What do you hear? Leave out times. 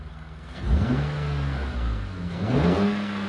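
BMW Z3's M52TU 2.5-litre inline-six, breathing through a K&N Apollo cone-filter intake with a ram-air duct, idling steadily and revved in three pairs of quick blips, each rising and falling back to idle.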